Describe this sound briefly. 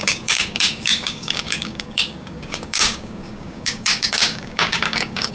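3D-printed plastic tree supports snapping and cracking as they are broken off a print by hand: a run of sharp, irregular clicks and snaps in bursts.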